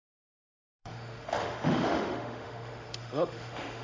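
Olympic barbell loaded to 110 kg being cleaned: after a second of silence, a loud rush of noise about a second long as the bar is pulled and caught, over a steady low hum.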